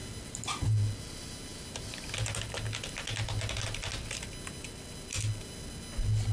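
Typing on a computer keyboard: a quick run of keystrokes lasting a couple of seconds, typing a search into a web browser. It is followed by one sharper, louder click a little after the five-second mark.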